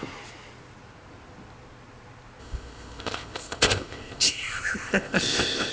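Drama soundtrack: a man sighs just after the start, then a few sharp clicks about three to three and a half seconds in, the last the loudest, followed by voices talking near the end.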